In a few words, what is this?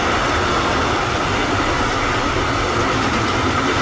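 train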